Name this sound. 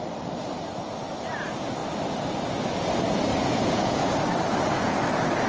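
ocean surf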